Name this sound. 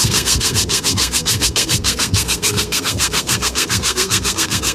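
shoe brush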